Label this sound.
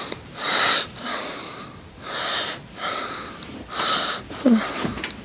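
breathing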